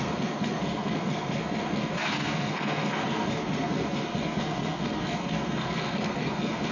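Railway locomotive running steadily, with a sharp knock about two seconds in and a fainter one half a second later.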